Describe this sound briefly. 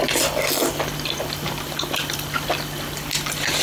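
Close-up eating sounds of steamed momo dumplings: chewing and biting.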